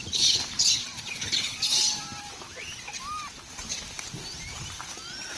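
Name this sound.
dry leaves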